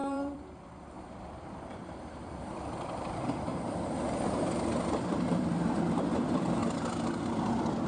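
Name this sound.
diesel locomotive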